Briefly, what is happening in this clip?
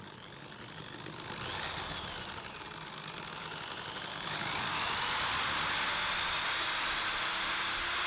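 Corded electric drill spinning the magnet rotor of a home-made generator.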